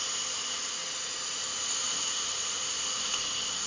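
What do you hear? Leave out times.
Dental treatment-room equipment running steadily.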